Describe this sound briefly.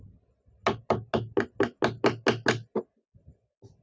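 Hammer driving nails into half-inch plywood. A few faint taps come first.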